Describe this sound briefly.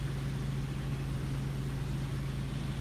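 Helicopter in flight heard from inside the cabin: a loud, steady drone of rotor and engine with a strong low hum.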